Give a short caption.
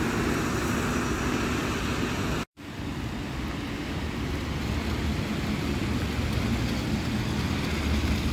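Diesel bus engines running at a bus stand, a double-decker and a single-decker moving off, with traffic noise.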